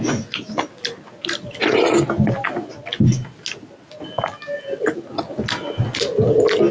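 Close-up eating sounds: wet chewing and smacking of a mouthful of rice and curry, with a hand squishing and mixing rice against a steel plate. Irregular short clicks and smacks throughout, busier about one and a half seconds in and again near the end.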